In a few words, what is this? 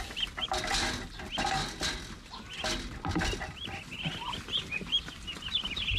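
chickens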